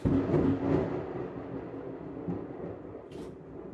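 Thunder from a close lightning strike: a sudden loud crack that rolls into a heavy rumble and slowly fades. A little over three seconds in, a camera's shutter clicks once.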